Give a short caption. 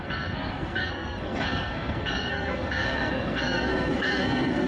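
A Metrolink commuter train arriving.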